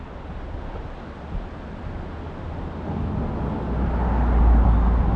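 A road vehicle passing by: a rushing noise of tyres and engine that swells to its loudest about three and a half to four and a half seconds in, then begins to fade.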